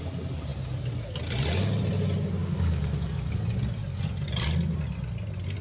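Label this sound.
car engine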